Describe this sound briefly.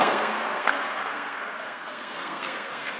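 Ice hockey game in a rink: a continuous din of skates, sticks and distant voices of players and spectators, broken several times by sharp thuds and slams of pucks and players hitting the boards and glass.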